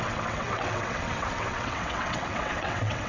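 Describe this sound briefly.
Chopped carrots boiling in water in a kadhai, a faint steady bubbling with a few scattered small pops.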